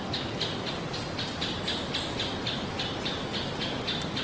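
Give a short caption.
Nature ambience.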